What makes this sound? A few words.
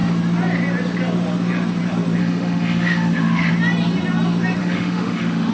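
vehicle engine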